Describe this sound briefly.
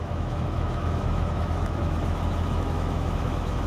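Heavy diesel machinery running steadily: a dump truck and a wheeled spider excavator working together.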